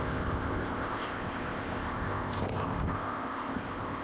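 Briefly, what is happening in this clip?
A small pickup truck driving, heard from its open cargo bed: a steady engine and road noise, heaviest at the low end.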